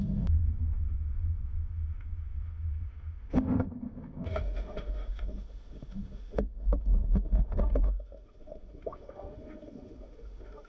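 Underwater sound from a spearfisher's dive: water rushing and gurgling against the camera, with a loud sharp crack about three and a half seconds in that fits the speargun being fired at a fish. After that come more rushing water and clicks while the speared fish is reached, quieter in the last few seconds.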